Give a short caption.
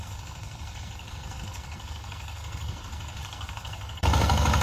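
VST Shakti walk-behind power tiller's single-cylinder diesel engine running under load as it tills the soil, with a rapid, even beat.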